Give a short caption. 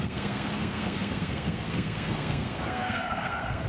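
Street car's engine under varying throttle through an autocross run, its pitch rising and falling, over heavy wind noise.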